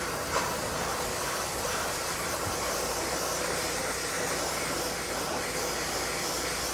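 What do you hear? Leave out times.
Wet sandblasting: a pressure washer's dustless blasting nozzle sending a steady hissing spray of water and sand against a rusty steel truck frame, stripping the rust.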